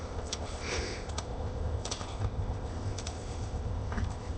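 Several faint, irregularly spaced light clicks, some in quick pairs, over a steady low electrical hum with a faint held tone.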